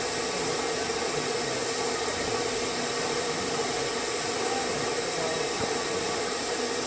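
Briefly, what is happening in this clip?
Steady hiss from a narrow-gauge steam train.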